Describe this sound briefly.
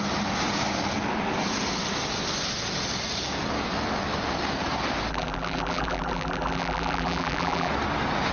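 Heavy diesel trucks driving past on a town road, their engines running with a deep low note, with tyre and traffic noise. The sound changes abruptly several times as one passing truck follows another.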